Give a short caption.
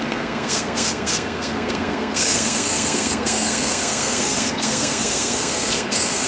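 Aerosol spray can spraying a coat of clear finish onto a plywood panel: a few short spurts.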